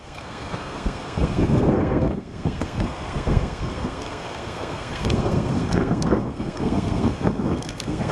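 Gusty wind buffeting the microphone, swelling and easing in gusts, with a few faint clicks.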